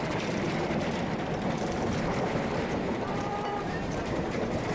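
Earthquake shaking: a loud, steady, dense rumbling and rattling noise with no pauses.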